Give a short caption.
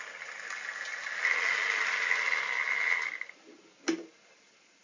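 Model railway locomotive's small electric motor whining with its wheels running on the track.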